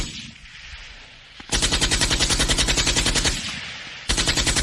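Recorded machine-gun fire played loudly through an animal and bird repeller's loudspeaker as a scare sound: a short burst at the start, then two long bursts of rapid shots with a brief gap between them.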